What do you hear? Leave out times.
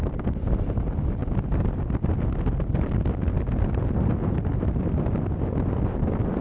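Wind rushing and buffeting over the microphone of a camera on a motorcycle at riding speed, with the bike's engine and road noise running underneath.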